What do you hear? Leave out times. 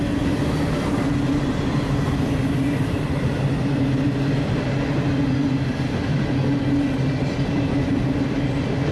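Norfolk Southern coal hopper cars rolling past at close range: a steady, even rumble of steel wheels on rail with a constant low drone.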